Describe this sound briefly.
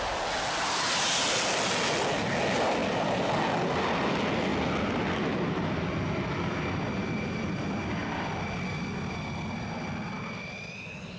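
Jet aircraft engine noise on a carrier flight deck.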